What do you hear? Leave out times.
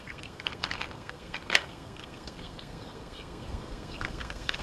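Two cats eating from plastic trays: irregular bursts of small wet chewing and licking clicks.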